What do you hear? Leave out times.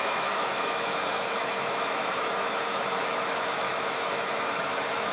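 Vacuum cleaner running steadily.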